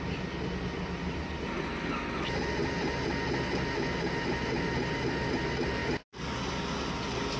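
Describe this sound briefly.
Longer Ray5 10W diode laser engraver running an engraving job on a bottle on a rotary: a steady mechanical whir with a motor whine that steps in a repeating pattern.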